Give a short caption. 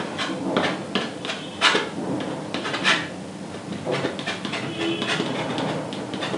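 Palette knife scraping and dabbing paint onto a stretched canvas in short, irregular scratchy strokes.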